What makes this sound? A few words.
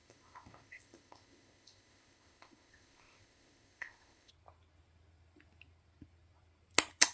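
clicks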